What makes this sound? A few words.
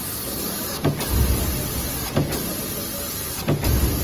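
power press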